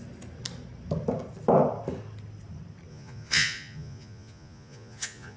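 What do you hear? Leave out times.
Scissors snipping through plastic cord a few times.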